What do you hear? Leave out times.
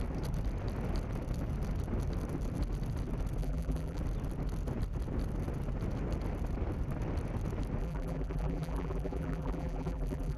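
Steady wind buffeting the microphone and the rumble of tyres rolling on asphalt from a camera riding on a moving bicycle.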